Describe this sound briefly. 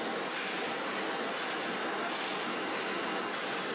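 Handkerchief tissue paper converting machine running at production speed: a loud, steady mechanical clatter with a fast, continuous rattle of ticks and a faint high whine.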